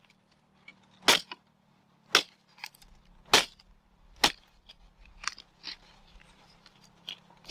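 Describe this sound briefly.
A knife chopping sugarcane stalks.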